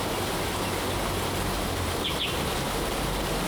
桃米橋, 桃米里 Puli Township - Next to the stream
Bird calls, Next to the stream
Zoom H2n MS+XY
Nantou County, Puli Township, 桃米巷68號, 30 April 2015, 13:28